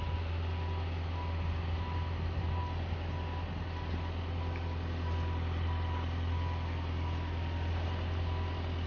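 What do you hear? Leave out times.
A truck backing a boat trailer down a launch ramp: its reversing alarm gives an even run of short beeps over the low, steady running of its engine.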